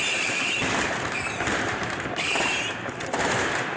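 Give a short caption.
Dense, unbroken crackle and banging of many New Year's Eve fireworks and firecrackers going off at once, with rockets bursting.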